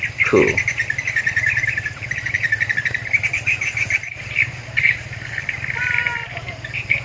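Birds calling at dawn over a steady, rapid high chirring, with a few short whistled calls, two of them close together about six seconds in.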